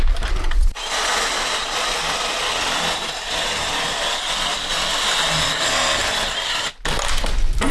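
Ryobi cordless power saw running steadily with an even hiss as its blade cuts through the bottom of a densely packed bonsai root ball and akadama soil. The blade's vibration shakes the soil loose. Louder rustling and crunching of roots and soil handled by hand comes first, and again near the end.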